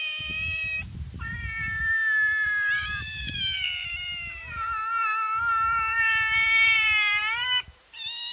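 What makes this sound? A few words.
kitten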